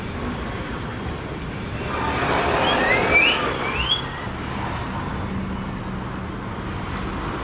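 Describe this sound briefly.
Street traffic.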